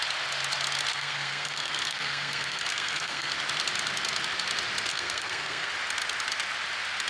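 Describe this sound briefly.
Plastic HO scale freight cars' wheels rolling and clicking along sectional model track in a steady, loud rush, with a low hum coming and going.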